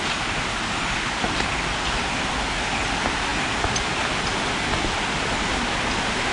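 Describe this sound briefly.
Steady rush of flowing water, growing gradually louder, with a few faint clicks.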